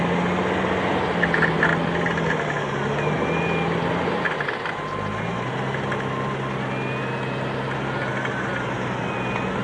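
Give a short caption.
Jeep off-roader's engine running steadily while it is winched up a steep slope.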